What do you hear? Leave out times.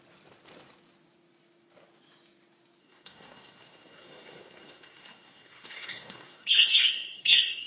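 Budgerigars flapping their wings while scrambling over hanging carrot tops.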